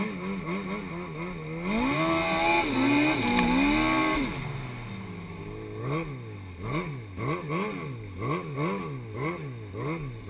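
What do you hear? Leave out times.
Yamaha Apex Mountain snowmobile's four-stroke, four-cylinder engine revving up and down with the throttle as it rides through snow.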